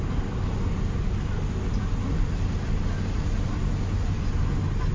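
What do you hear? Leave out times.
Steady low engine and road rumble heard inside a moving car's cabin.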